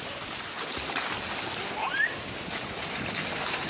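Water splashing and churning steadily as children thrash and swim, with a few brief high calls from a child's voice.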